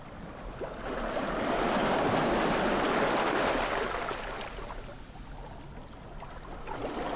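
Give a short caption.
Sea lapping at the foot of a lifeboat launch ramp on a pebble shore.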